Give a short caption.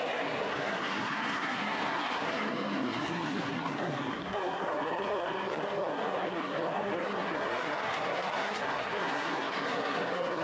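Military jet engines running at high power during runway takeoffs: a loud, steady rush of engine noise.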